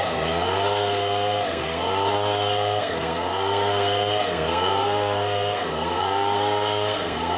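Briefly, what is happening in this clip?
Stihl chainsaw running under load while ripping a log lengthwise.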